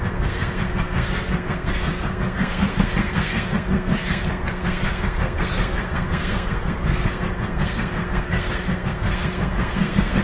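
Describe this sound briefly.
LMS Ivatt Class 2 2-6-0 steam locomotive working a train.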